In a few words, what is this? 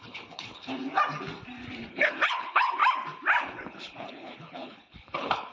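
dog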